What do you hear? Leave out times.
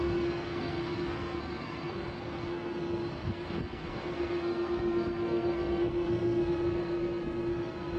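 Airbus A330's turbofan jet engines running while the airliner taxis.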